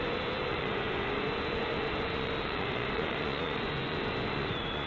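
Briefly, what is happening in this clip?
Syma X5C quadcopter's small brushed motors and propellers whining loudly and steadily, heard from on board the drone, the pitch wavering slightly up and down as it flies.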